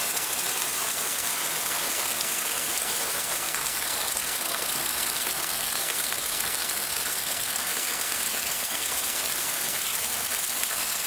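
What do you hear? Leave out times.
Heavy rain pouring steadily on plants and pavement, a dense even hiss with no let-up.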